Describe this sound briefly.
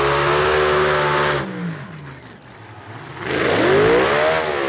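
Modified tractor-pulling engines, supercharged V8s, running at full revs in a string of short clips.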